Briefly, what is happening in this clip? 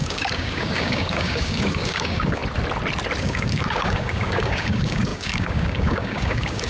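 Wooden canoe paddle strokes dipping and pulling through calm river water, with small splashes and drips.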